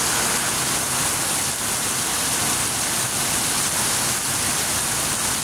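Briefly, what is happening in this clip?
Heavy rain falling steadily: a dense, even hiss of a downpour.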